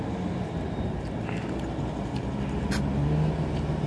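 Road traffic: a car engine's low rumble that grows louder near the end, with a couple of short clicks.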